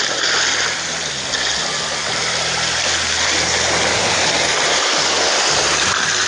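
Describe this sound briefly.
Sea waves washing against a rocky shore, swelling and easing.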